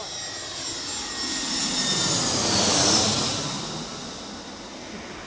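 Airbus A320 twin-jet airliner on landing approach passing close by. Its engine roar builds to a peak about two and a half seconds in and then fades, and a high whine drops in pitch as it goes past.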